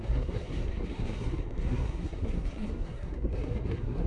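Strong gusting wind buffeting the microphone over a Honda Africa Twin CRF1000L's parallel-twin engine running as the motorcycle rides along a gravel road.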